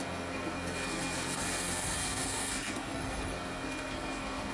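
Metal cookware being handled: a hiss for about a second near the middle, a light clink, then a sharp metal clack near the end, over a steady low hum.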